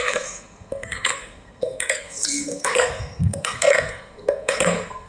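Steel spoon clinking against the sides of a glass bowl as sugar is stirred into watermelon juice: light, ringing clinks, about two or three a second.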